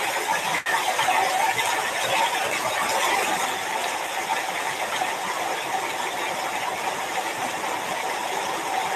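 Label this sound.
room noise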